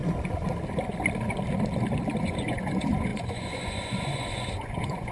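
Muffled underwater sound picked up through a GoPro's housing: a low rushing and gurgling of water with scattered faint crackles.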